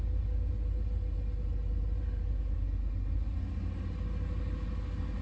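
Turbocharged 6.0-litre LS V8 idling steadily in neutral on its initial Holley Terminator X-Max setup, a steady low rumble heard from inside the car, with a thin steady hum over it.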